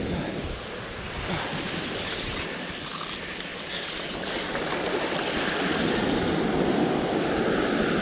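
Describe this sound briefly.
Surf washing up the sand with wind buffeting the microphone.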